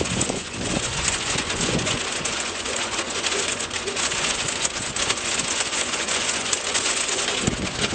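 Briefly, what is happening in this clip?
Steady rain falling on the street and surroundings, a constant hiss.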